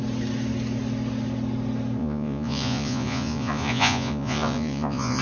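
Steady low electrical hum, with faint rustles and light taps of a picture book's paper pages being handled and turned in the second half.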